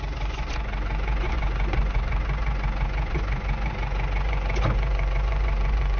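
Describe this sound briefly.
Ford 6610 tractor's four-cylinder diesel engine running steadily at idle after the tractor has braked to a stop, heard from inside the cab.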